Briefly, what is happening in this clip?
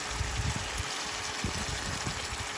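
Tilapia stew bubbling hard in a pot on an induction stove: irregular low bubble pops over a steady hiss. The heat is too high for slow cooking.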